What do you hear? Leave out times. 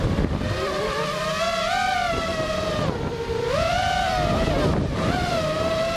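FPV racing quadcopter's electric motors and propellers whining.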